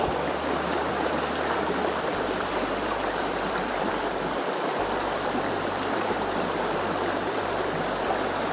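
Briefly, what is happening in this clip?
Steady rushing of a small river's current.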